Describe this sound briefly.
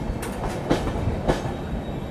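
Passenger train running slowly, heard from an open coach door: a steady rumble of the wheels on the track with sharp, uneven clicks from the rails and joints.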